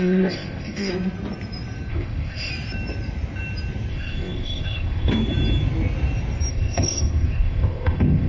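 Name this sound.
freight train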